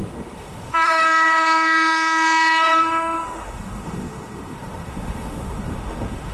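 Horn of an approaching diesel train, sounded once as a single steady note about two and a half seconds long, starting about half a second in. After it stops, the low running rumble of the train grows as it comes closer.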